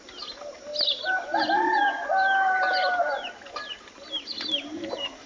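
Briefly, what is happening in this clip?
Soft short chirps and calls from a pair of penned francolins (teetar).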